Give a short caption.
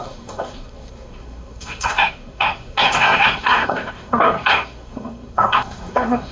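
Metal clicks, clinks and scrapes of thick bonsai wire and a metal wire cutter being worked at the base of the trunk as the anchoring wire is twisted tight.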